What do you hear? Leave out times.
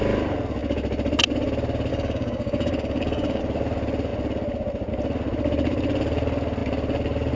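Dual-sport motorcycle engine running under load.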